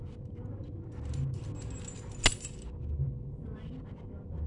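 Light scratchy clicks and rustles of a kitten batting at a dangling toy with a crinkly plastic piece on a tiled floor, with one sharp, loud clink about two and a half seconds in.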